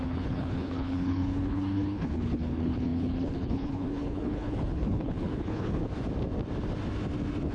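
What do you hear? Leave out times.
Adventure motorcycle running at road speed, its engine under steady wind rush.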